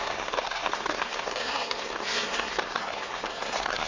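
Rain pattering steadily, with many small drops ticking.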